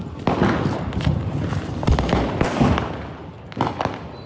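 Firecrackers and fireworks going off: a sharp bang about half a second in, three in quick succession around two seconds in, and two more near the end, each echoing briefly.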